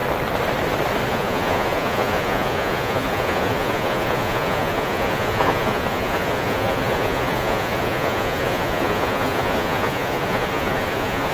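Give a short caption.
Steady rain mixed with the constant rush of a swollen, muddy river flowing fast close by.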